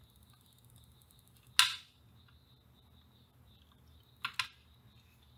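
Sharp clicks from hand work while desoldering with copper solder wick and a soldering iron on a small circuit board: one loud click about one and a half seconds in and a quick double click about four and a half seconds in, over a faint steady high-pitched tone.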